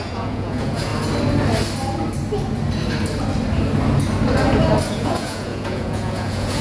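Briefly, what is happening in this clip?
Busy restaurant din: background chatter with dishes and cutlery clinking over a steady low hum.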